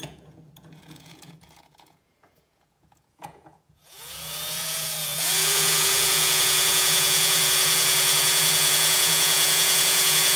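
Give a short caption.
A few quiet knocks as the wrench is set in the vise.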